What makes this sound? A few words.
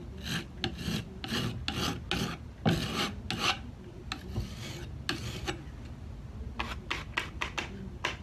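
putty knife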